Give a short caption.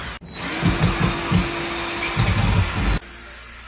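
DeWalt cordless drill drilling into a wooden board on a wall.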